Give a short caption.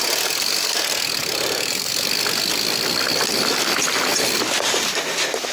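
Mountain bike rolling down a dirt singletrack: steady tyre noise on the trail, with sharp clicks and rattles from the bike over bumps and roots, several scattered through.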